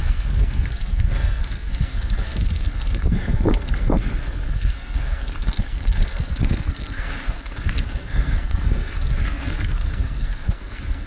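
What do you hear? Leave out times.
Mountain bike rolling along a dirt trail: tyres running over dirt and rock with scattered clicks and rattles from the bike, under a steady low rumble of wind on the microphone.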